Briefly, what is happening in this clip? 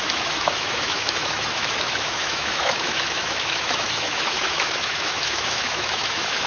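Creek water pouring from a culvert outlet over a rock ledge into a pool, a steady rush.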